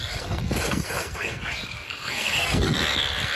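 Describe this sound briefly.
1/10-scale Losi Baja Rey RC truck driving over grass and dirt, its Spektrum brushless electric motor running and its tyres churning over bumps.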